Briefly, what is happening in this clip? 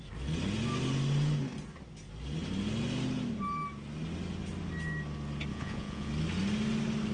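Rock-crawling trial buggy's engine revved in repeated rising and falling blips as it climbs over a boulder.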